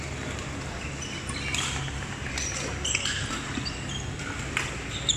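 Busy badminton hall ambience: scattered sharp smacks and clicks of rackets hitting shuttlecocks and shoes on the court floors around, over a steady low hum.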